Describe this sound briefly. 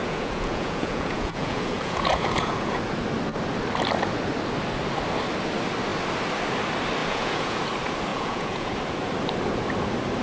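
Sea waves washing steadily, with scattered short sharp clicks now and then.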